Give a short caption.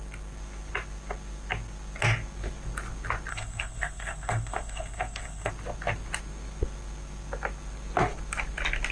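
Small screwdriver loosening the screws on a laptop's plastic base: faint, scattered clicks and taps of the driver and hands on the case, a few of them sharp, with stretches of light scratchy ticking as the screws are turned.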